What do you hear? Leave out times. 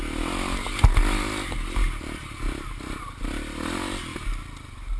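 Single-cylinder four-stroke dirt bike engine pulling hard up a steep rutted dirt climb, its note rising and falling with the throttle. Sharp knocks come as the bike jolts over the ruts.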